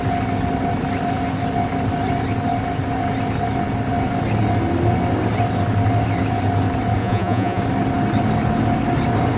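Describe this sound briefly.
Insects chirping steadily in a high shrill, with fine regular pulsing, over the faint low rumble of an electric train on the Ohmi Railway.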